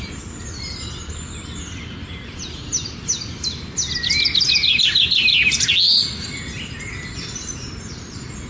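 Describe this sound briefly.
Songbirds singing.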